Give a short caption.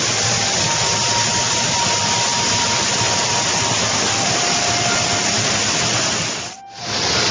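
Water rushing down a small cascade and along a stream channel.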